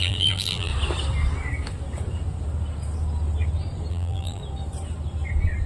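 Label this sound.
bird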